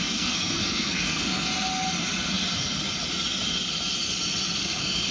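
Manning Wardle L class saddle-tank steam locomotive hissing steam as it rolls past: a loud, steady, even hiss.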